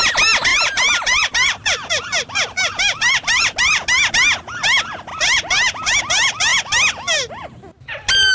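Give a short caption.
White-browed crakes calling: fast chattering runs of short notes, each rising and falling in pitch, several birds overlapping in a dense chorus. The runs are broken by abrupt silences.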